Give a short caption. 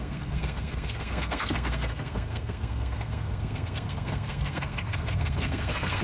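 Hoofbeats of a young saddled mustang moving around a sand round pen: irregular soft thuds and scattered sharp clicks.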